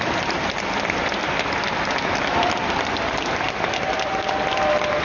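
Large audience applauding steadily, a dense sound of many hands clapping.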